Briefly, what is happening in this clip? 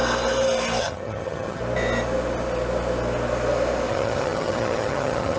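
Bench grinder's wire wheel spinning with a steady whine while a rusty steel gas-range igniter bracket, gripped in vice grips, is scrubbed against it, wire-brushing off the rust that keeps the burner from sparking.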